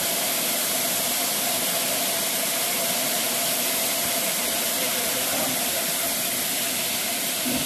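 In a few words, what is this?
steam locomotive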